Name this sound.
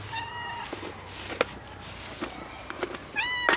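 cat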